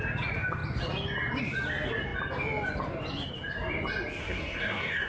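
Many caged songbirds singing at once, white-rumped shamas among them: a dense tangle of overlapping whistles and chirps.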